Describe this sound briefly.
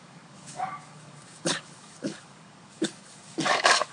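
Boston terrier barking in short bursts, several in quick clusters with short pauses between.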